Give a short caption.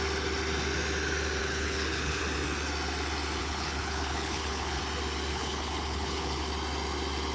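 Preet 6049 tractor's diesel engine running steadily under heavy load while pulling two 16-disc harrows, a constant deep drone.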